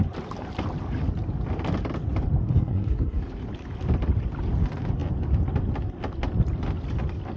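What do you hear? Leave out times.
Wind buffeting the microphone over water slapping around a small open boat, with scattered knocks and splashes as a lobster pot is hauled up to the side.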